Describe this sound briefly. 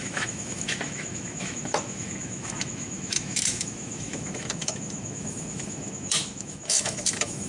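Hand tools and metal parts clinking and tapping: a dozen or so irregular sharp clicks and knocks.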